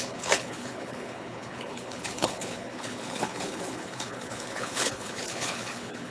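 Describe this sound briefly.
Plastic shrink-wrap being picked at and torn off a cardboard trading-card hobby box, faint crinkling and tearing in a few short bursts.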